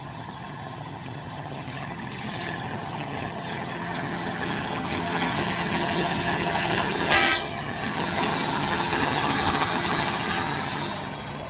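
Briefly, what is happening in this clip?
Freight cars rolling past, their wheels clacking over the rail joints with a rattling rumble.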